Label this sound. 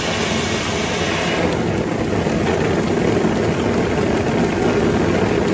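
spark machine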